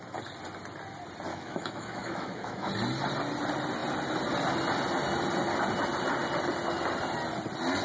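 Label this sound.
truck engine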